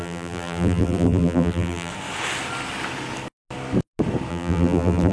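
Wind buffeting the microphone in gusts over the steady running of a sailboat's engine and water rushing in its wake. The sound drops out completely twice, briefly, about three and a half and four seconds in.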